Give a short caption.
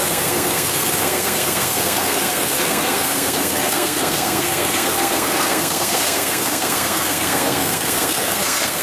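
Steady rush of water spraying and splashing against a pole-and-line tuna boat's hull, with a faint steady machine hum underneath.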